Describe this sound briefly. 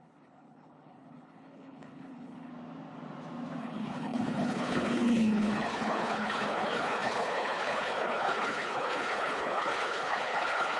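A passenger train approaching and passing at speed, led by a Deltic diesel locomotive.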